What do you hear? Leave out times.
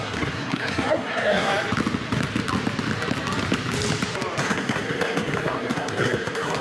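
Several basketballs being dribbled on a gym floor at once: a dense, continuous patter of overlapping bounces, with children's voices over it at times.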